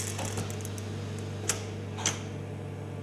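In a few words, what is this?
mechanism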